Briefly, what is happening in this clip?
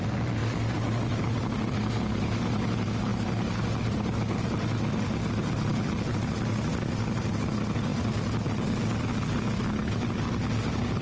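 Top Fuel dragster's supercharged nitromethane Hemi V8 idling.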